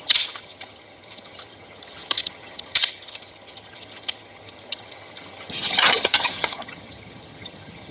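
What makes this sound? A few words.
campfire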